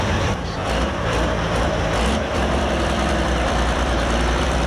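Limited Pro Stock pulling tractor's turbocharged diesel engine running loud and steady, with brief dips in level about half a second and two and a half seconds in.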